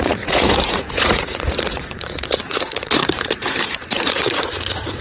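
A thin translucent packaging bag crinkling and rustling as hands handle it and pull it open, in irregular crackles.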